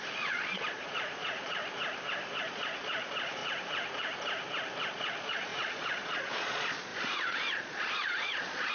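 Battery-operated walking toy pig squealing from its sound chip: a quick run of short high chirps, about four or five a second, then louder swooping squeals from about two-thirds of the way in.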